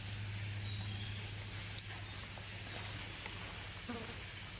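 Steady high-pitched drone of forest insects, with one sharp, loud high chirp about one and a half seconds in and a few faint high chirps.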